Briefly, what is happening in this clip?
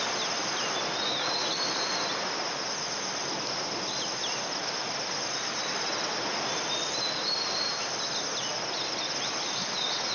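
Tropical dawn ambience.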